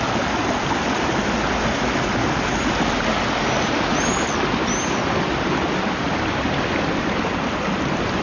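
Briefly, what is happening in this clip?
Shallow river rapids: water rushing and splashing steadily over rocks.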